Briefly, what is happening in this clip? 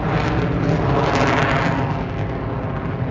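Single-engine F-35A fighter jet with a Pratt & Whitney F135 turbofan, flying past overhead at demonstration power. The jet noise is loud and continuous, with a crackling edge.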